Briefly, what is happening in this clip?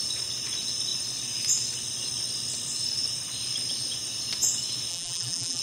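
Steady high-pitched chorus of insects, cricket-like.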